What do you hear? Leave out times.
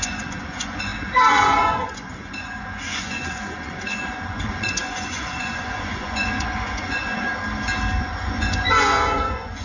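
Illinois Central diesel locomotive leading a freight train approaching and passing, its engine rumble growing louder.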